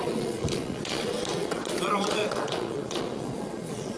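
A series of sharp slaps on the judo mat or the judokas' bodies, mixed with raised voices echoing in a large, near-empty hall, as a groundwork bout ends in ippon.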